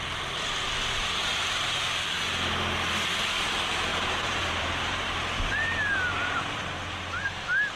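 Steady road-traffic noise that swells slightly as a vehicle passes, with a run of short, high whistled chirps near the end.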